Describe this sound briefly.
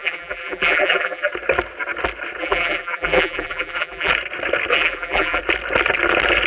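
Mountain bike descending a rough dirt forest trail: steady rattle of chain and frame with tyre noise on dirt and stones, broken by sharp knocks over bumps.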